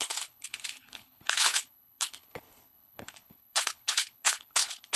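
Smooth pebbles clicking and clattering against each other and an aluminium foil tray as a hand moves them: scattered sharp clicks at first, then a quick run of clicks in the last two seconds.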